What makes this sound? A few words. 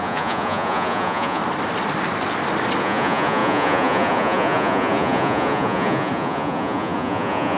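pickup truck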